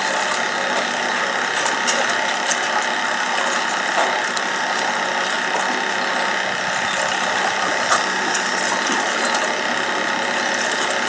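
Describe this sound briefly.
A steady mechanical hum made of several even tones.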